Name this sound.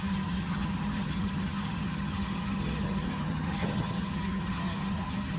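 tap water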